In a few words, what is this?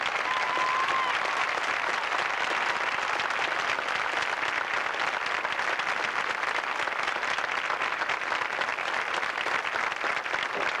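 crowd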